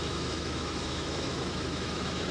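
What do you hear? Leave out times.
Diesel-electric freight locomotives working under load with a steady low engine drone, over the continuous rumble of a loaded coal train's cars.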